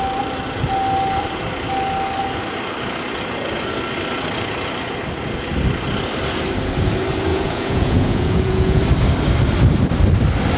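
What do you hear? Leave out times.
A fire engine's diesel engine running as it manoeuvres.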